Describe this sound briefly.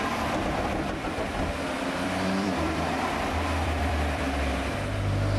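BMW F80 M3's twin-turbo 3.0-litre S55 straight-six running on a chassis dyno.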